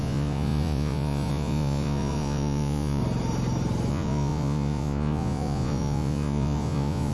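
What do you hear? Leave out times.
Small portable generator engine running steadily at a constant speed, powering an airless paint sprayer.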